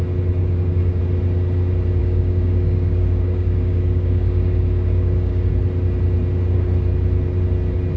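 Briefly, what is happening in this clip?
Heavy diesel engine running at a steady, unchanging speed, a constant low drone heard from inside a vehicle cab.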